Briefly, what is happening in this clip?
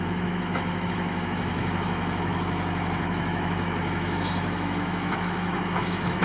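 Diesel engine of a backhoe loader running steadily while it digs and loads soil, with sharp metal clanks from the bucket and arms scattered through.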